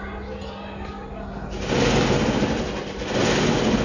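Tamarind and dried-plum syrup boiling hard in a steel pot on a gas stove: a steady bubbling hiss that comes in about two seconds in.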